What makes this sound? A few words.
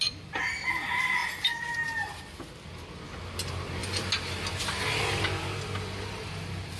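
rooster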